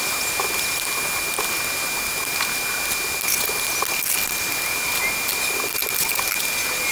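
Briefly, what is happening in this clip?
Scattered sharp clicks and snips of small hand tools working on a circuit board: flush cutters trimming component leads, and the board and tools being picked up and set down on the bench. A faint steady high tone runs underneath.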